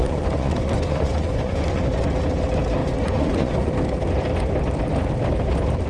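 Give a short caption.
Cat skid steer's diesel engine running up close, a steady drone with a constant high hum over it and continual rattling and clatter from the machine.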